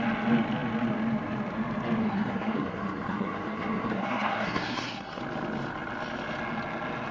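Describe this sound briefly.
Electric drive motors and gearboxes of radio-controlled scale off-road trucks whining as they plough through a muddy puddle.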